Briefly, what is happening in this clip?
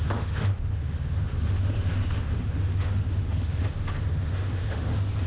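Sportfishing boat's engine running steadily, a deep, even drone.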